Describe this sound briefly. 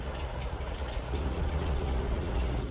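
Class 33 diesel locomotive 33109's Sulzer eight-cylinder engine running with a deep, steady throb.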